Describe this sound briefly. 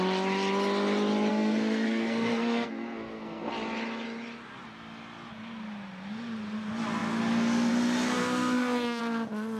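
Rally car engines revving hard, the pitch climbing and dropping back again and again through gear changes, as several cars pass one after another with abrupt cuts between them.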